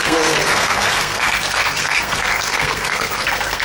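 Audience applauding a just-recited verse: many hands clapping steadily, with a man's voice trailing off in the first moment.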